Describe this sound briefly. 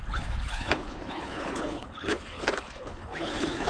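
Brushless electric motor and drivetrain of a 1/10 scale four-wheel-drive RC stadium truck (Arrma Vorteks 4x4 223S BLX on 3S) whining up and down in pitch as it accelerates and slows over a dirt track, with tyre noise on dirt and a few sharp knocks.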